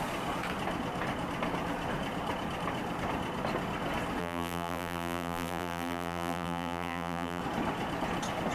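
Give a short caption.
Heritage tram running along the line, heard from aboard: steady wheel-on-rail noise with a patter of small clicks and clatter from the track.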